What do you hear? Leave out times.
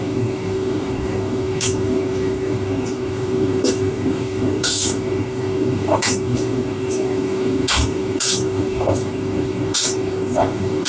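Metal spatula scraping and clanking against a steel wok as fried rice vermicelli is stirred and tossed.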